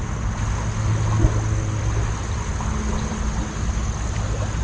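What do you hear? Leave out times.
Steady riverside background.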